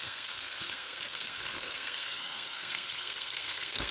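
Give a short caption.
Kitchen tap running hard into a stainless steel sink onto a heap of smelt, with water splashing over the fish and a few sharp knocks.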